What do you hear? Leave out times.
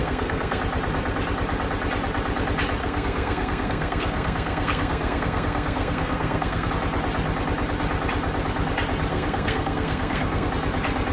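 Belt-driven oil expeller press machinery running steadily: a constant mechanical hum from the press and its drive, with faint repeated clicks.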